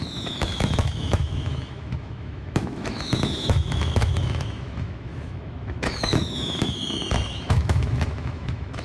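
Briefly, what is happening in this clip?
Aerial fireworks display: a rapid run of bangs and crackles from bursting shells over a low rumble.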